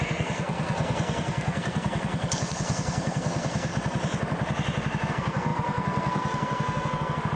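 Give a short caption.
Italika 250Z motorcycle engine running at a steady speed while riding, its exhaust pulsing evenly and rapidly with no revving up or down.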